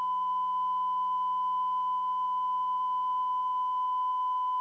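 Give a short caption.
A steady, high-pitched test tone: one unbroken pitch held without change, over faint hiss.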